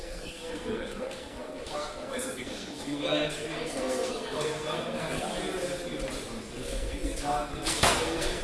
Nossa Senhora do Pópulo, Portugal - Átrio ESAD.CR
Recorded with TASCAM DR40